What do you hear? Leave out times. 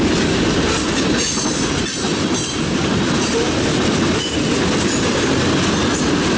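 Freight cars (boxcars, covered hoppers, a tank car) rolling past close by: a steady rumble and clatter of steel wheels on the rails, with brief high-pitched wheel squeals now and then.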